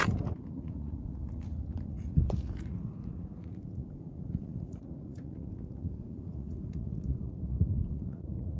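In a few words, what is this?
bolts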